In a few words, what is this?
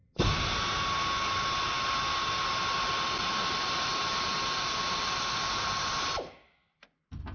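air ratchet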